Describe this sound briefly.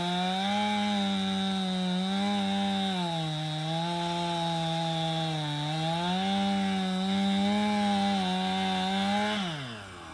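Stihl MS291 two-stroke chainsaw cutting through cherry logs at full throttle, its pitch wavering as the chain bites.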